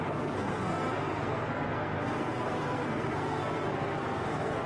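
Steady background noise of road traffic, unbroken by any distinct event.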